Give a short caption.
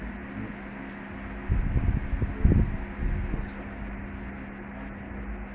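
Fork clicking and scraping lightly on a plate while a steady electrical hum runs underneath.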